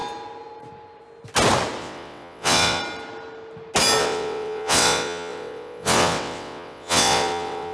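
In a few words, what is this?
gunshots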